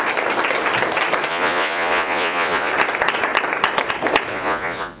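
Audience applauding, many people clapping together, which dies away about four and a half seconds in.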